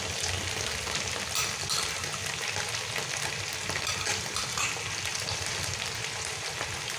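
Steady sizzling in a frying pan as sweet soy sauce with sliced onion and chilli hits fried chicken wings and garlic in hot oil, with a few short sharp utensil clicks.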